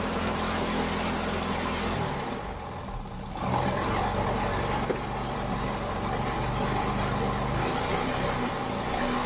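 Vertical-shaft OHV lawnmower engine, converted to run horizontally, running on a bench stand. About two and a half seconds in its sound dips briefly, then it picks up again and its engine speed shifts up and down as the throttle linkage is worked by hand.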